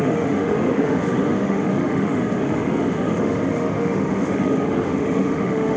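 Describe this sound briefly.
Steady jet-airliner cabin noise heard from a seat over the wing: the engines running and air rushing past the fuselage as an even rumble, with a faint steady hum on top.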